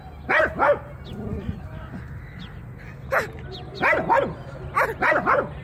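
A dog barking in short sharp barks: two just under a second in, a single bark at about three and a half seconds, then a quick run of about six barks.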